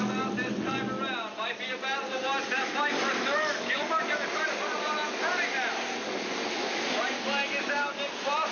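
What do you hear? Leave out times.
Hobby stock race cars' engines running as the pack laps a dirt oval, heard from the grandstand with a voice over the track loudspeakers.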